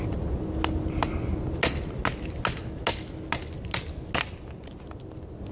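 Schrade SCHF37 fixed-blade knife chopping into a hand-held stick of wood: about nine sharp chops at two to three a second, stopping after about four and a half seconds.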